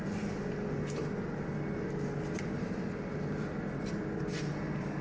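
Steady mechanical hum of cold-room refrigeration equipment just switched on and running, with a sharp click about five seconds in.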